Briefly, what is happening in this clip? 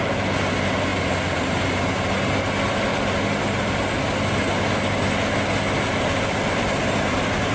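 Valtra S352 tractor's six-cylinder diesel running steadily at high revs under heavy load, driving a Valentini Demonio 2000 forestry tiller whose rotor churns through soil and roots.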